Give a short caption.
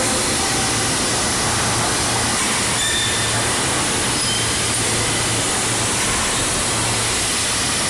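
Loud steady industrial noise of a steel fabrication shop with a low machine hum.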